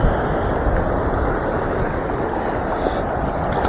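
Steady wind buffeting the microphone over small lake waves lapping at the shore.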